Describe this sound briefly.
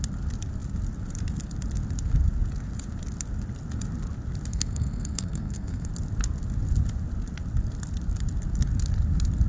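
Bonfire of dry branches and brushwood burning, crackling and popping constantly, with a low uneven rumble underneath.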